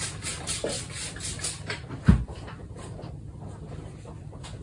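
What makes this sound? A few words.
handling noise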